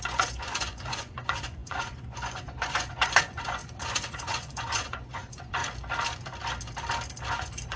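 Rapid, irregular metallic clicking and rattling from a Rabaconda tire changer stand as a tool shaft is turned by hand in its threaded post.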